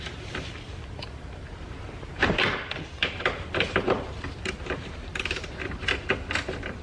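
Hand ratchet wrench loosening a 13 mm bolt on the support brace, clicking irregularly in short strokes with a few metallic knocks. The clicking starts with a loud cluster about two and a half seconds in.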